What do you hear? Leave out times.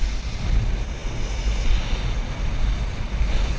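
Wind buffeting an action camera's microphone while a wakeboard skims and sprays across the water behind a cable tow.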